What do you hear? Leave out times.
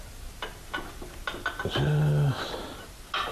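Light metallic clicks and clinks as a Harley-Davidson front rocker housing is worked free and lifted off the cylinder head.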